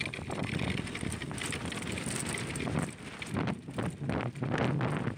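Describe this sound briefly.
Wind buffeting the microphone on a speeding ice sailboat.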